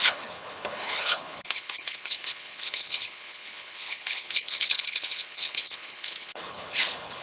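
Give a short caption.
A scraper drawn again and again across an oak board, wet scraping strokes at an uneven pace as it lifts softened paste stripper and the old polyurethane top coat off the wood.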